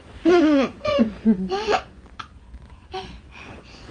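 A toddler babbling and laughing in a few short bursts in the first half, with high, sliding pitch.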